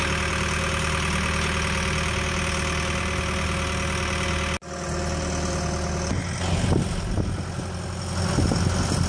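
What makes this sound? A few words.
heavy equipment engine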